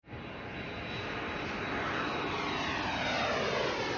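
A rushing engine noise that starts suddenly and grows steadily louder, with its tones sliding downward in pitch as it passes.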